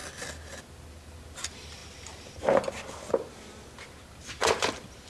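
Hand shears cutting through thick leather stock: a few short, sharp snips spread through the second half, the loudest near the end.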